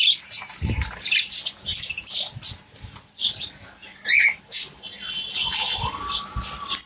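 Pet birds, a Bengalese finch and budgies, giving short high chirps among frequent scratchy rustling clicks. There is a dull thump about half a second in and a longer, drawn-out call near the end.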